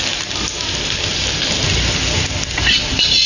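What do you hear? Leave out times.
Water boiling around eggs in a saucepan over a gas burner, a steady low bubbling rumble.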